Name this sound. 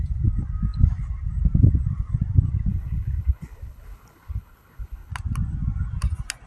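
wind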